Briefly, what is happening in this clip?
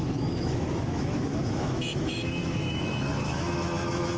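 Motorcycle engines running in dense, slow traffic.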